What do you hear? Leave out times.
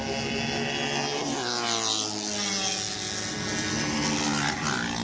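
Racing motorcycle engines at full throttle as bikes go by on the track.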